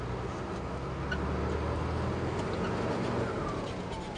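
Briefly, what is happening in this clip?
A truck engine heard from inside the cab while driving slowly, its low note changing several times as the truck shifts and pulls away again.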